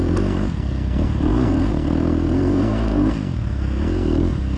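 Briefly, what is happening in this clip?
Off-road racing engine running hard, revving up and down again and again, with the rattle of the machine over rough ground.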